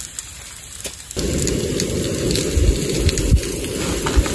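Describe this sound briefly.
Food being turned in a cast iron skillet on a portable gas stove: a string of clinks, knocks and scrapes of a fork against the pan.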